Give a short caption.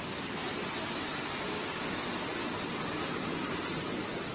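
Lionel O-gauge toy trains running on three-rail track: a steady rumble and rattle of metal wheels on the rails with motor hum.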